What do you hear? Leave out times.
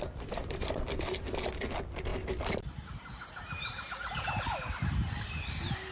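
A dog lapping water from a stainless steel bowl: a quick, irregular run of wet clicks and splashes.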